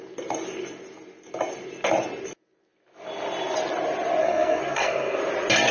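A steel spoon scraping and stirring through coarse ground millet flour in a steel bowl, with a few light clinks. After a short silent break comes a steady hum, then two sharp metal clinks near the end as a tea strainer knocks against the bowl.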